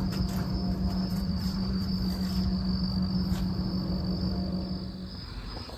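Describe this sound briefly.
Crickets trilling steadily in the evening, faint.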